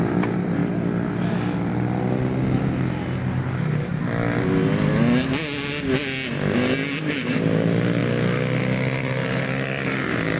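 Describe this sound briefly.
Several small dirt bike engines running around a motocross track, their pitch rising and falling as the riders open and close the throttle.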